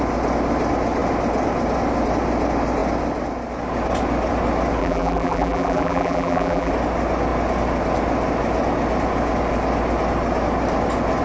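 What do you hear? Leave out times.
BRCW Class 33 diesel locomotive's Sulzer eight-cylinder engine idling steadily while the locomotive stands.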